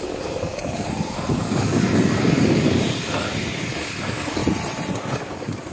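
Wind buffeting the camera microphone while riding a mountain bike on a dirt trail, a rough low rumble that swells about one and a half to two and a half seconds in and eases off near the end.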